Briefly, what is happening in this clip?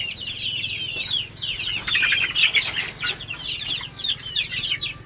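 A flock of chicks and young chickens peeping continuously in high, rapid cheeps.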